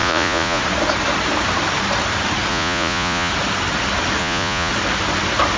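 Steady rain falling, an even hiss of drops on wet paving and leaves.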